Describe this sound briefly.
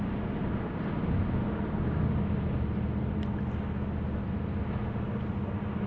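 Steady motor hum over a wash of water and wind noise.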